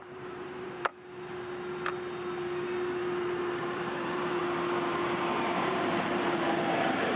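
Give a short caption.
Farm tractors driving past on a road, diesel engine running with tyre noise and swelling as each one comes close, in a few separate shots cut together.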